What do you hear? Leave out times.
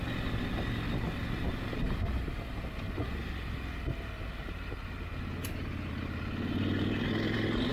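Motorcycle engine running at low speed on a gravel road, its note swelling a few times as the throttle opens, with a couple of sharp knocks along the way.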